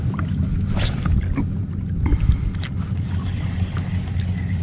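Steady low rumble of wind and water around a small skiff, with a few light clicks and knocks.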